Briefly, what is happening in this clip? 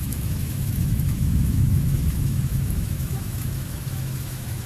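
Storm noise with rain.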